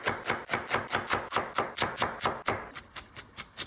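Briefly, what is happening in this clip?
Food frying in a skillet: sizzling.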